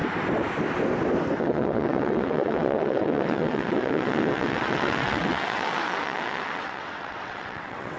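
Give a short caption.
1959 Cadillac convertible driving by, its engine and tyre noise swelling and fading as it passes, under heavy wind noise on the microphone.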